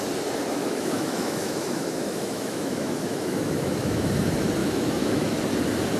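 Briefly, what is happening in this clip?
Wind on the microphone and surf on a beach: a steady rush of noise that slowly grows louder.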